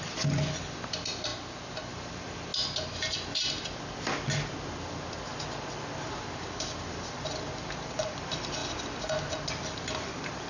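A short metal tube and a small tin can being handled: clinks and light knocks as the tube is picked up and pushed into a hole in the can's side, louder in the first half, then fainter scattered ticks.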